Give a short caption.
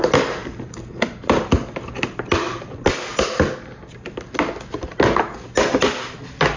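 Close-up eating sounds: a quick, irregular run of sharp clicks and crunches of chewing and biting.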